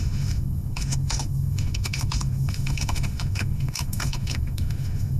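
Typing on a computer keyboard: a run of irregularly spaced key clicks over a steady low hum.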